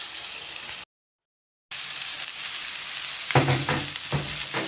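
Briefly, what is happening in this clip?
Chopped green bell pepper sizzling in oil in a frying pan while a wooden spoon stirs and scrapes it, with a steady hiss and many short clicks of the spoon against the pan.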